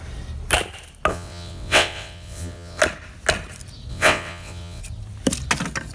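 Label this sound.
knife batoning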